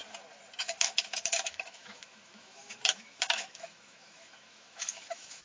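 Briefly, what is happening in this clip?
Hand saw cutting through a wooden axe-handle blank.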